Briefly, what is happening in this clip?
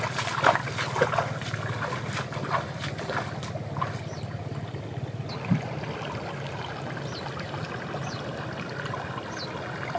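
Shallow stream water running around wooden stakes and a watermelon set as a fish trap.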